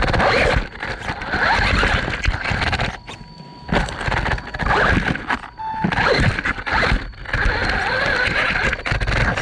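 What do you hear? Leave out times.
Electric RC buggy driven in short throttle bursts over stone and rocks, heard from on board: the motor and gears whine up and down while the tyres scrape and the chassis knocks against the stones.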